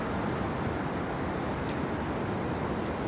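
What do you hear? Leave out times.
Steady low roar of ocean surf breaking on the reef, even and unbroken, with a few faint high clicks.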